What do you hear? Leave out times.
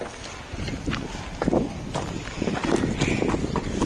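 Footsteps on dry earth: irregular scuffs and knocks.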